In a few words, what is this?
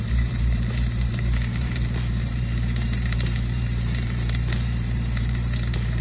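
welding machine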